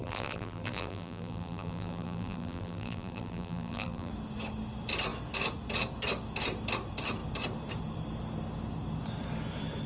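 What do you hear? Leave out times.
Metal clicks of a bolt and nut being fitted by hand at a hydraulic cylinder's mounting eye.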